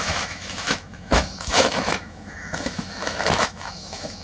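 Cotton saree fabric rustling as it is handled and laid out flat, with two sharp taps about two seconds apart.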